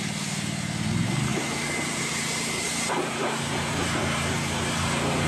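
Pressure washer running while its foam cannon sprays detergent foam onto a truck: a steady motor hum under a continuous spray hiss, the hum shifting in pitch about one and a half seconds in.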